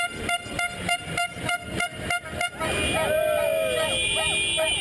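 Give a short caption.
Many vehicle horns honking without a break in a street motorcade, over the rumble of engines.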